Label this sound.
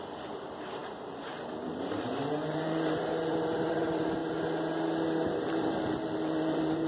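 motor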